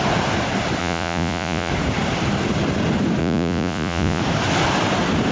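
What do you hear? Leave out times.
Small sea waves breaking and washing up the sand in a steady rush of surf, swelling louder a couple of times, with wind buffeting the microphone.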